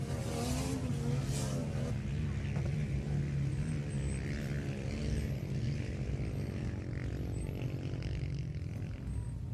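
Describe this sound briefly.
Engines of pickup trucks and SUVs running steadily on a sand dune, a constant low hum.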